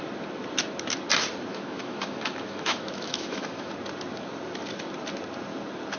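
Ragdoll kittens pawing and scrambling inside a canvas bag: scattered scratches, taps and rustles of claws on the fabric. They are bunched in the first three seconds, the loudest a little over a second in, with one more near the end.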